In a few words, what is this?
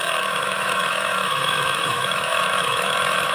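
cutting machine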